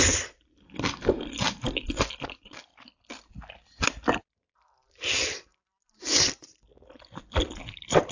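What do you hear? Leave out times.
Black bean noodles being eaten: several loud slurps as mouthfuls are drawn in, with wet chewing in between.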